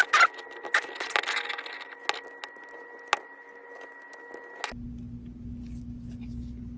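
Close handling of a plastic knitting loom and hook with yarn: a quick run of small clicks and scratches, then a few faint isolated clicks. About four and a half seconds in, it cuts off suddenly to a faint steady low hum.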